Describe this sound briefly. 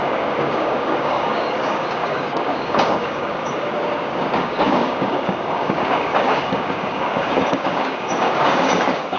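Ride noise of a Korail 311000-series (5000-series) electric multiple-unit train heard from inside the car: a steady rumble of wheels rolling on the rails, with clickety-clack over the track and a couple of sharp clicks.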